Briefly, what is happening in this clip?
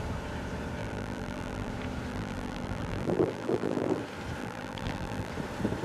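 Volvo EC380E L excavator's diesel engine running steadily as the boom swings the raised bucket.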